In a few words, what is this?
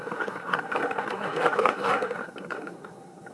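plastic bag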